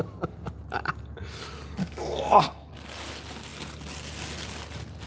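Plastic wrapping crinkling and rustling as it is pulled off a large 18-inch subwoofer, from about two and a half seconds in. Before that come a few short grunts, the loudest about two seconds in.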